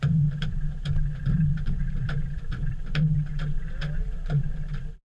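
Steady low hum of a boat's motor, with sharp regular clicks about two a second as a line is hauled up over the davit's pulley. It cuts off suddenly near the end.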